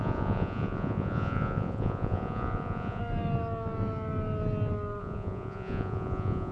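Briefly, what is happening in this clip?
Darley Champion electromechanical outdoor warning siren sounding a short test blast.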